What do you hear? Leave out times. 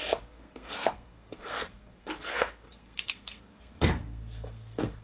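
Sealed cardboard trading-card boxes being handled and shifted on a table: scattered knocks and slides.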